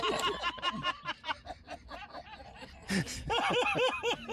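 A group of people laughing and chuckling at a joke, dying down and then breaking into a fresh burst of laughter about three and a half seconds in.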